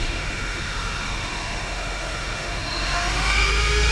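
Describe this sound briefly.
Radio-controlled competition helicopter whining as it takes off and climbs.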